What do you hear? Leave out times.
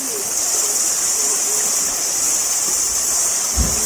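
Outdoor ambience dominated by a steady high-pitched insect chorus.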